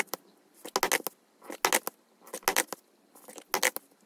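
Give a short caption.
Mallet striking a stitching chisel to punch stitching holes through coonskin leather.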